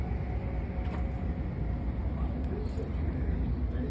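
Steady low rumble of a Long Island Rail Road electric commuter train, heard from inside the car at the doors, with faint voices in the background.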